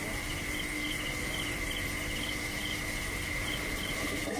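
Crickets chirping: short repeated chirps, about two to three a second, over a steady high trill. Near the end, a spatula starts clattering against the metal wok as stirring begins.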